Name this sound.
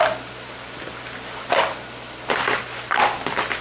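slime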